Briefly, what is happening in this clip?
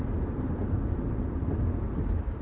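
Cabin interior of a Mazda CX-5 small SUV cruising on a highway: a steady, low drone of road and engine noise, with a couple of faint clicks.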